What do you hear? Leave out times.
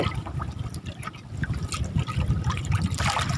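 A gill net being hauled by hand out of the lake over a boat's side: water trickling and splashing off the mesh.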